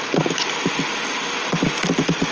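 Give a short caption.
Keystrokes on a computer keyboard, several short runs of sharp clicks over a steady background hiss.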